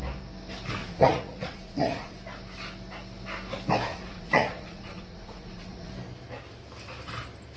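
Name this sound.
dog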